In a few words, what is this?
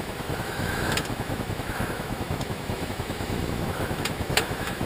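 wood fire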